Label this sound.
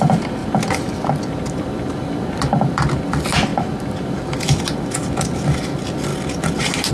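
handling noise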